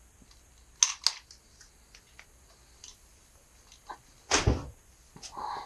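Handling noises: two sharp clicks about half a second in, then a heavy thump a little past halfway, followed by a short scraping rustle and a knock near the end, as objects are picked up and set down.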